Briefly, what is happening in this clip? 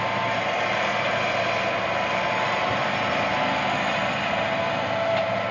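White 4-225 Field Boss tractor's Caterpillar 3208T turbocharged V8 diesel working under load, pulling an 11-shank chisel-plow mulch tiller through cornstalks. The engine runs steadily with a high whine that wavers in pitch.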